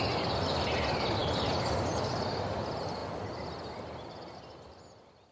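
Outdoor nature ambience: a steady noisy background with birds chirping, fading steadily away to nothing.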